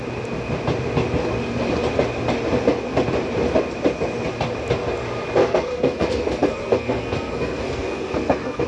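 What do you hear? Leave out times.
Seibu 2000 series electric train running, heard from inside the car.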